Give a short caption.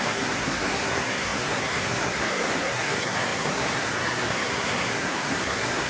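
Steady rush of a mountain waterfall falling about 15 m through rocks.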